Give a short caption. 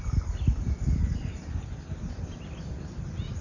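Outdoor evening ambience: scattered short bird chirps over a steady low hum.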